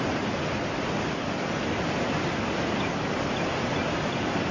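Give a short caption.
Steady rush of a waterfall and its cascading stream, a loud, even noise that does not change.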